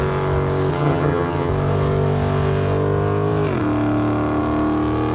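A car's engine held at high revs during a burnout, its rear tyres spinning on the pavement. About three and a half seconds in, the engine note drops to a lower pitch and holds steady there.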